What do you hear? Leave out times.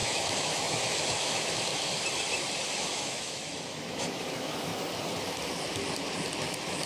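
OO gauge model train, a diesel locomotive hauling a long rake of bulk cement tank wagons, rolling along the track.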